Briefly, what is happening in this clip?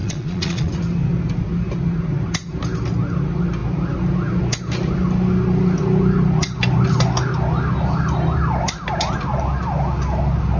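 Scattered sharp clicks and clinks of lead-acid battery plates being handled and their lead lugs cut with hand snips.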